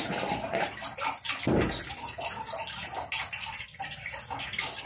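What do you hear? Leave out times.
Small scraping and clicking sounds of baking soda being added to white paint in a glass cup and stirred in.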